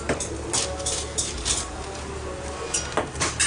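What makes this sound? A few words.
spatula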